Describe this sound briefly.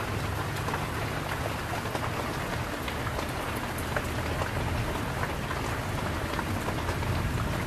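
Heavy rain falling steadily during a thunderstorm, with scattered sharp taps of drops striking nearby surfaces.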